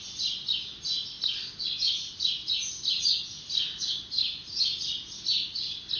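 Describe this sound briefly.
A chorus of many small songbirds chirping and singing on a spring morning.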